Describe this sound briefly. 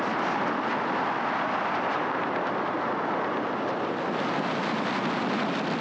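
Steady rushing of wind and road noise from a pickup truck towing a travel trailer at highway speed, heard from a camera held out the passenger window.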